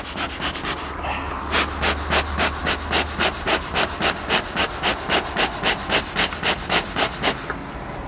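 Bee smoker's bellows being pumped, giving a steady run of short air puffs at about three to four a second. The puffs grow louder about two seconds in and stop near the end.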